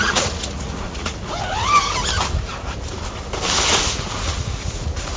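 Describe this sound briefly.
Tent door zipper being pulled open in a few separate strokes, faint.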